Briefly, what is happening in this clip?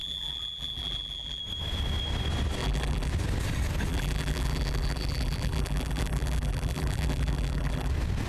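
Freight train of covered hopper cars rolling past close by: a steady heavy rumble and clatter of steel wheels on rail.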